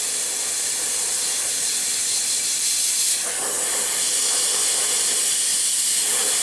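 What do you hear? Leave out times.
Gravity-feed airbrush spraying paint.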